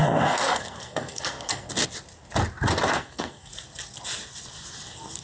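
Clicks and knocks of a door handle and latch as a door is worked open and shut, the loudest knocks about two and a half to three and a half seconds in, then fading to a few faint ticks.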